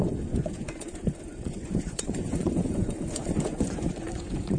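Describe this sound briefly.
Mountain bike riding down a dirt trail: wind buffeting the microphone over the rumble of tyres on dirt, with occasional sharp clicks and rattles.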